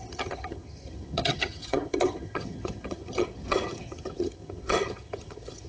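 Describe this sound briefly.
Screwdriver working the screws of a Philips Pelican FC6050 handheld vacuum's plastic base: irregular clicks, scrapes and knocks of metal on hard plastic.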